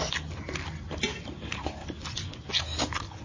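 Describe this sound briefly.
Close-up eating sounds of two people eating rice and chicken liver curry by hand: wet chewing and lip-smacking with an irregular run of short clicks and smacks.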